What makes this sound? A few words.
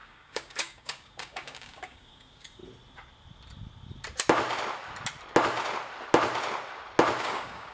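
gunshot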